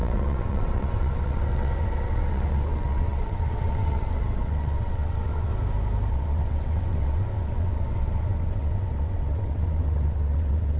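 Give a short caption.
Cessna 172N's four-cylinder engine and propeller at low power in the cockpit during the landing rollout: a loud, steady low drone.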